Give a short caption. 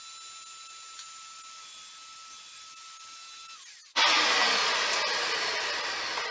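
Table saw running and crosscutting fence-board side pieces at an 18.5-degree miter.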